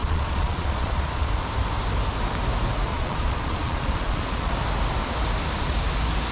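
Steady wind rumbling on the microphone, with a rustle like leaves moving in the wind; no distinct events stand out.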